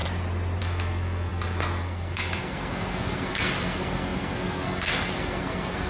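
Footfalls of a hurdler's running shoes striking a concrete floor as he runs and clears practice hurdles: sharp separate slaps, the loudest about every second and a half in the second half. Under them is a steady low hum that changes to a rougher rumble about two seconds in.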